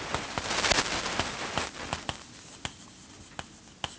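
Chalk writing on a chalkboard: a quick run of scratching, tapping strokes for the first two seconds or so, then only a few scattered taps.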